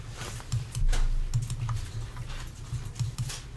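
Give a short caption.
Computer mouse clicking many times at an irregular pace, short sharp clicks over a steady low hum.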